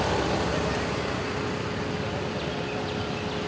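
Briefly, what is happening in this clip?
Road traffic: vehicle engines running and passing.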